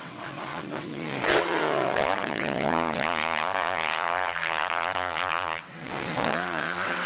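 Motocross bike engine revving hard, its pitch climbing and falling over and over with the throttle and gear changes. It drops away briefly near six seconds, then climbs again.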